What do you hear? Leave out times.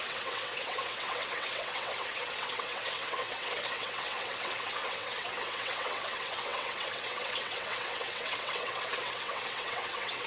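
Water trickling steadily from a bamboo spout and splashing onto rock.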